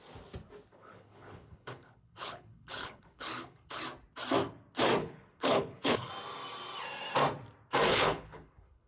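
Cordless drill working into a subfloor sheet on the loft's 2x6 floor joists: a run of short bursts, about two a second and growing louder, then a steady whine for about a second and a half, and one more short burst.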